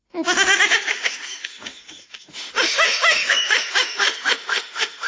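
A woman laughing: a run of quick giggles starting about half a second in, a brief pause, then a second, louder run of laughter.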